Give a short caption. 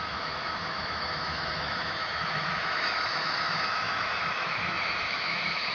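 HO scale model tank car train rolling past on the layout track.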